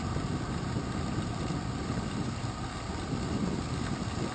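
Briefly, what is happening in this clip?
Steady low rumble of wind buffeting a handlebar-mounted GoPro Hero 2, mixed with road noise from a bicycle rolling over wet pavement.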